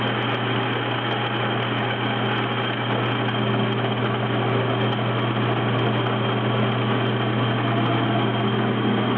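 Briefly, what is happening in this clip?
Metal lathe running: a steady motor and gear-train hum with a high whine.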